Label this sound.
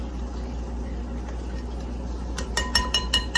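bowl and utensil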